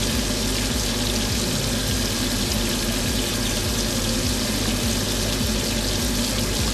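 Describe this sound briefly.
Pork chops sizzling steadily in hot fat and pan juices in a frying pan.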